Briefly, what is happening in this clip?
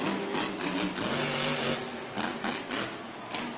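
Grave Digger monster truck's supercharged V8 engine revving hard, its pitch rising and falling repeatedly as the truck drives around the arena.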